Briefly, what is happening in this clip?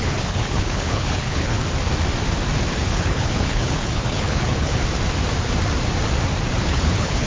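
Steady rushing noise, heaviest in the low end, with no distinct events; no elephant calls, footsteps or splashing stand out from it.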